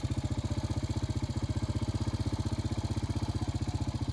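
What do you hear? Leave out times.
An engine running steadily at an even, idle-like speed.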